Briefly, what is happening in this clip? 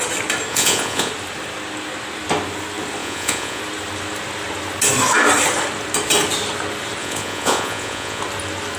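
Long metal spatula stirring a fish curry in an aluminium kadai, giving irregular scrapes and clinks of metal on metal.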